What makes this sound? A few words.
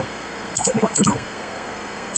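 computer mouse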